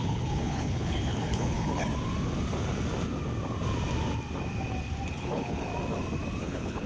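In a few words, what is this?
siren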